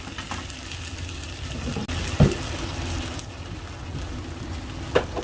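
Bean sprouts in hot water in a very hot iron wok, the water hissing and bubbling steadily as it heats back toward a simmer. A few knocks stand out, the loudest about halfway through.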